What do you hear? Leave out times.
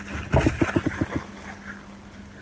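Things handled on a dining table while eating.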